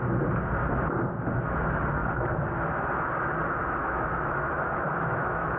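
Commercial dish machine running: a steady, loud rush of its wash pumps and spraying water with a low rumble underneath.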